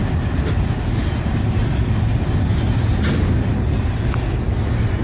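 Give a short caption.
Freight train cars rolling past: a steady low rumble of steel wheels on the rails, with a few sharp clicks from the wheels passing over the rail.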